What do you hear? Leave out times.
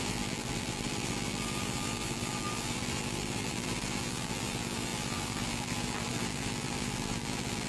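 Band sawmill running steadily with a constant engine-like hum, its blade cutting pine (Pinus merkusii) logs and slabs into boards.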